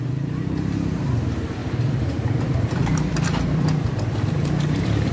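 Motor vehicle engine idling: a steady low hum that rises and falls a little in pitch, with a few light clicks about two and a half to three and a half seconds in.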